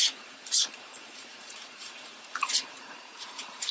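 Crinkled momigami paper being handled and shaped by hand, giving a few short, dry rustles and crackles.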